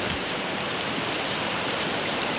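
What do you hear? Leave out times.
Shallow creek water running over a rocky riffle.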